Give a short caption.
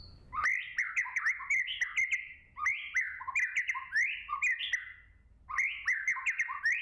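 White-rumped shama (murai batu) singing: fast runs of varied, quickly changing whistled and chattering notes in repeated bouts.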